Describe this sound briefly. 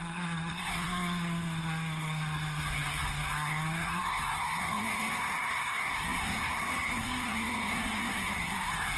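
Motorcycle engine running at track speed.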